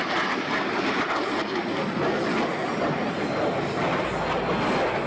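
Blue Angels F/A-18 jets making a low pass, their engines loud and steady throughout.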